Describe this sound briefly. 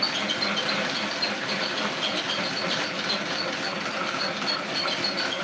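A mixer whirring steadily while beating pancake batter in a bowl.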